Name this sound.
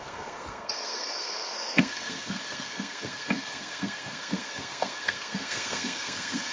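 winnowing machine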